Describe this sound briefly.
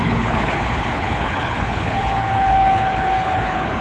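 Toyo Rapid Railway 2000 series electric train heard from inside the car: steady running noise of wheels on rail.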